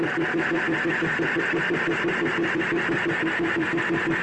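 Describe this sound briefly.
Turbocharged diesel engine running steadily at close range: a loud, even drone with a fast regular pulse.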